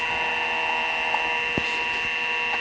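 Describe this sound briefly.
Seagate ST-4038 MFM hard drive running in an open PC: a steady high whine over the computer's hum.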